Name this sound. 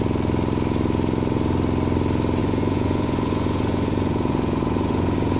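walk-behind tractor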